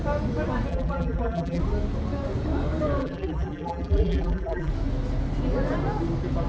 Apulo, Cundinamarca, Colombia - Apulo Marketplace
Sound-walk through Apulo's streets. The recording was taken the morning after the local feasts and a hangover silence or a tense stillness can be perceived on the audio file. The journey begins on a small shop, take us across a couple of commercial streets and finally arrives to the marketplace.
6 January 2013